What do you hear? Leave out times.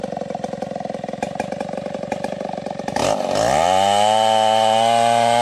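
Stihl 070 chainsaw's large single-cylinder two-stroke engine idling.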